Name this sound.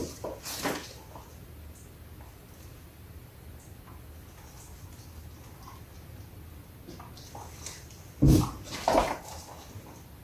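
knock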